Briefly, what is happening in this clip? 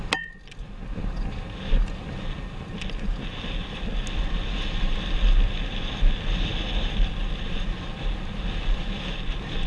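Specialized Enduro mountain bike descending a rough dirt singletrack: wind buffeting the helmet camera's microphone over the steady rumble and rattle of tyres and bike on the ground.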